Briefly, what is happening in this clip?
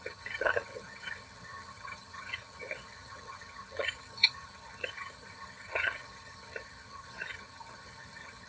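Steady low electrical hum with a faint constant tone, over which faint clicks and knocks come at irregular moments.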